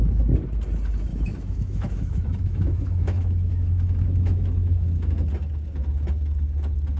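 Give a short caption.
Open-air safari truck driving along a rutted dirt track, heard from on board: a steady low engine rumble with scattered rattles and knocks.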